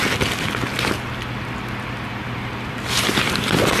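Handling rustle and light clicks of a nylon packing cube and a cardboard product card being moved in the hands close to a phone microphone. There are a few clicks in the first second, a quieter stretch in the middle, and more rustling near the end.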